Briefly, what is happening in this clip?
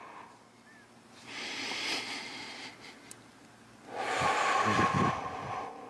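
A man's slow, deep breathing in a resting stretch: two long, audible breaths.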